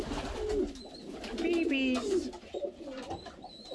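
Racing pigeons cooing, several low wavering coos overlapping. About two seconds in there is a brief high squeak.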